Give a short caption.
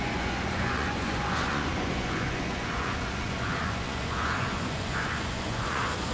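Rushing airflow rumble from a freefalling jumper's body-mounted camera.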